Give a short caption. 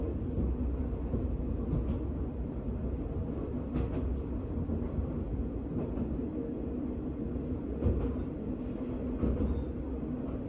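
Diesel railcar running along single track, heard from the cab: a steady engine and drivetrain drone with the wheels clicking over rail joints now and then.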